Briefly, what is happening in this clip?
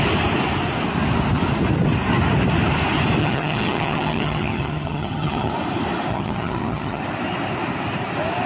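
Sea surf breaking and washing up a sand beach.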